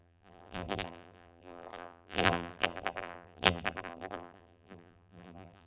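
Table football play: irregular sharp knocks and clacks of the ball being struck by the plastic figures and of the rods being jerked, the loudest two about a second apart near the middle.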